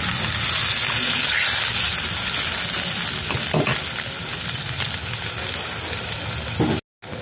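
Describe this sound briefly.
Chopped pork and vegetables frying in a pan, stirred with a wooden spatula.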